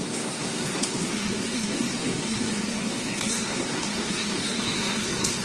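Fenugreek-and-gram-flour fritter batter (methi gota pakora) deep-frying in hot oil: a steady sizzle with a few sharp pops.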